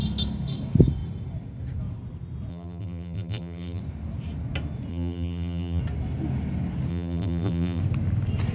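Scattered sharp metal clicks and taps from the rear brake rod of an electric bicycle being handled and adjusted, the loudest about half a second in, over a steady low background rumble.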